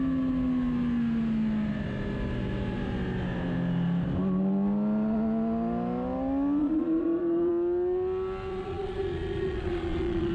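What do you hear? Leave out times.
2007 Yamaha R6's inline-four engine at high revs on track, its pitch rising and falling as the bike accelerates and slows.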